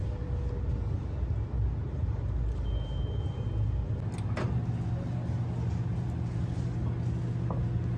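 Hot water dispenser pouring hot water into a paper cup of udon noodles, over a steady low hum. A sharp click right at the start, a knock about four and a half seconds in and a light click near the end.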